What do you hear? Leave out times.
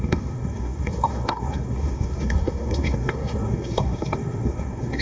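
Pickleball paddles hitting a plastic ball during a rally: sharp pops.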